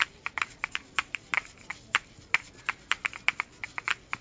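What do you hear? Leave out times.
Two pairs of asalato, one of them a PANMAN custom set, played together.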